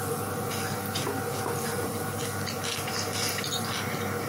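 A person chewing a baked shortcrust-pastry cheese twist: faint, scattered crunchy crackles over a steady low hum.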